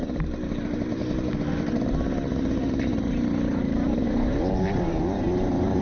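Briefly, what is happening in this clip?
Dirt bike engine heard from the rider's seat, revving up and down as it is ridden over rough trail.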